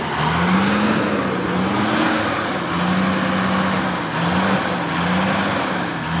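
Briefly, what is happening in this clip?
Heavy diesel engines of a JCB backhoe loader and a Tata truck revving under load as the loader pushes the truck stuck in mud, the engine pitch rising and falling over and over.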